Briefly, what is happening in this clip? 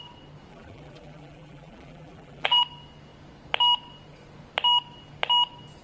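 Keypad beeps of a KOMVOX GT60 walkie-talkie as its arrow buttons are pressed to step through the CTCSS/DCS code settings: ten short, identical beeps at irregular intervals.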